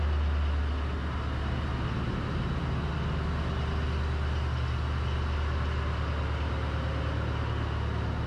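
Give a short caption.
Steady drone of a fishing vessel's onboard machinery heard inside the hull.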